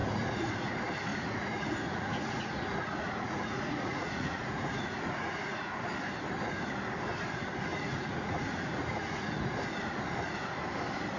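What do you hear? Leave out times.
A CrossCountry HST's Class 43 diesel power car runs past under power with a steady engine note.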